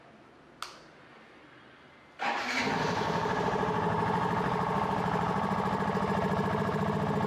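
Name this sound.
motorcycle engine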